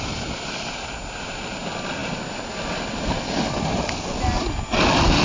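Wind buffeting an outdoor camcorder microphone, with indistinct voices. About four and a half seconds in, a louder rush of noise starts and runs to the end.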